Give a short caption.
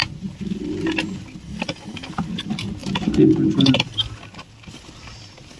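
Racing pigeons cooing in low, repeated phrases that stop and start with a few quiet gaps.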